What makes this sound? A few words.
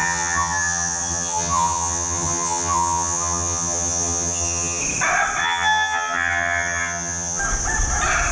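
rooster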